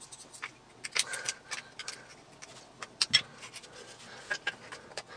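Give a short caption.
Irregular clicks, taps and light clatter of small screws and plastic parts as a Miele S2111 vacuum cleaner's motor housing is put back together by hand, with a screwdriver now and then.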